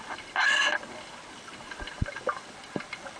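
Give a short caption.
Underwater.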